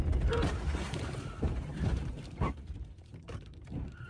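Car crash heard from inside the car: a loud rumble with several sharp knocks and bangs as the camera is thrown about, dying down, then a high wavering tone near the end.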